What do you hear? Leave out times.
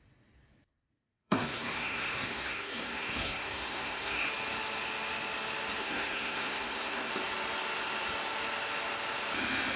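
Corded circular saw with a new sharp blade cutting lengthwise through a particleboard kitchen countertop.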